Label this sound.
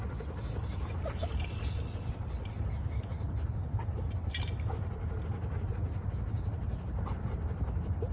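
dog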